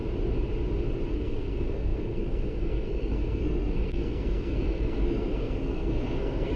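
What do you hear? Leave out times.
Lint 41 diesel railcar running along the line, heard from inside the driver's cab: a steady rumble with a faint constant hum throughout.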